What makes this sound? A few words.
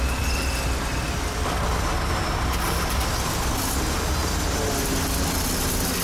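truck engine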